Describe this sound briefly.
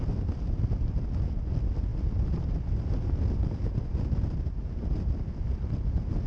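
Steady wind rushing over the camera microphone on a motorcycle at highway speed, with road and engine noise underneath.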